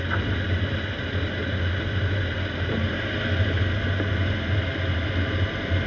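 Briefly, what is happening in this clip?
Car driving on an icy, snow-covered road: steady engine and tyre rumble with a faint whine above it.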